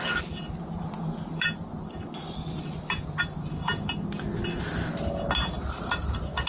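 Scattered light clicks and metal clinks as a Yamaha YFZ450R stator and its wiring are handled and pressed into the aluminium flywheel cover, over a low steady hum.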